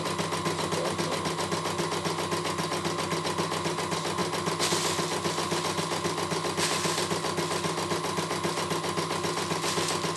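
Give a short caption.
CNY E900 computerized embroidery machine stitching a design, its needle running at a fast, even rhythm over a steady motor hum.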